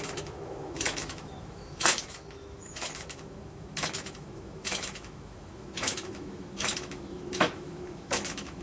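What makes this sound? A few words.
model engine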